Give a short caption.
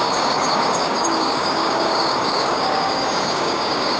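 Outdoor ambience of insects trilling: a steady high shrill note with runs of quick repeated chirps that come and go, over a constant rushing background noise.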